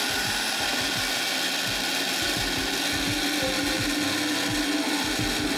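Electric blender running at full speed, blending chimichurri sauce of parsley, garlic and olive oil into a purée. It switches on abruptly and cuts off near the end.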